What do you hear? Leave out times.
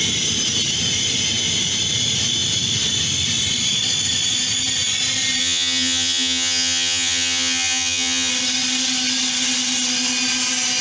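Electric-hauled passenger train rolling past close by: a steady loud rumble of locomotive and coaches on the rails.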